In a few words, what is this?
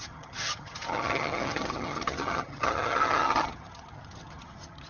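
cordless drill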